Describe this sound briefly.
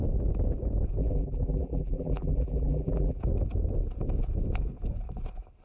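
Dog running with a GoPro strapped to her harness: steady thudding of her strides and the harness jostling against the camera housing.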